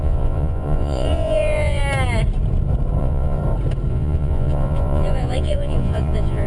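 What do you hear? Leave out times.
Interior cabin noise of a Subaru Impreza 2.5TS driving on a snowy road: a steady low rumble of the flat-four engine and tyres.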